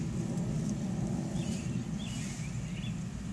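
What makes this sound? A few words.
engine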